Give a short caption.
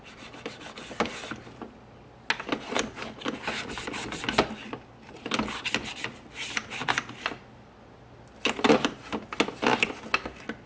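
Toothbrush bristles scrubbing the plastic door-handle recess of a dishwasher, in about ten short bouts of rapid back-and-forth strokes with brief pauses between.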